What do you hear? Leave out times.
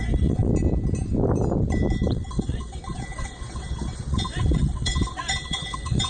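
Large flock of sheep passing close by: bells clinking, occasional bleats and rustling through the grass, over a low rumble of wind on the microphone.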